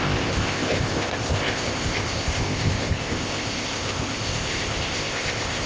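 Mercury outboard motor running steadily under way, a low engine drone under rushing water and wind noise, with a few light clicks about a second in.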